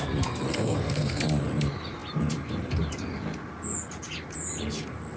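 Hummingbirds chirping at the feeders: a rapid run of thin, very high chirps, with a couple of short downward-sliding notes about three and a half and four and a half seconds in.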